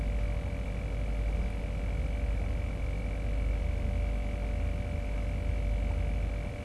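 Steady electrical mains hum with a few constant whining tones over a faint hiss.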